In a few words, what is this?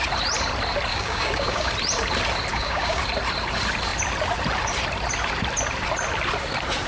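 stream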